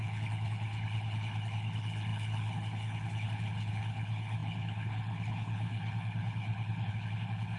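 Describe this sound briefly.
Tracked rice combine harvester, a '1545' machine, running steadily while cutting and threshing rice: a loud, unbroken engine drone with a strong low hum.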